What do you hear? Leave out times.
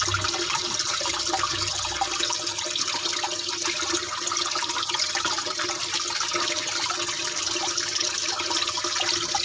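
Water running and trickling steadily into a fish tank, an even splashing hiss.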